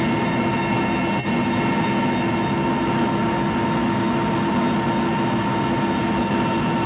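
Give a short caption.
Mi-8 helicopter's twin turboshaft engines and rotor heard from inside the cabin: a loud, steady drone with several steady whining tones above it.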